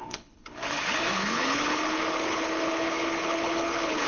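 Rolled oats being chopped in an electric kitchen chopping machine: the motor starts about a second in, spins up and then runs steadily with a whine, easing slightly in pitch near the end.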